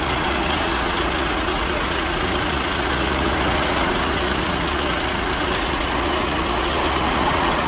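Heavy truck's diesel engine idling steadily, a constant low hum.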